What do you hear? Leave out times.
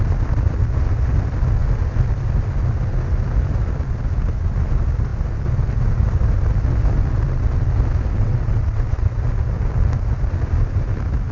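Cessna 152's four-cylinder Lycoming O-235 engine and propeller running steadily in flight, a constant low drone with airflow noise over it.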